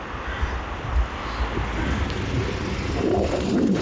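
Outdoor street ambience: a steady low rumble that slowly builds, with two brief louder sounds near the end.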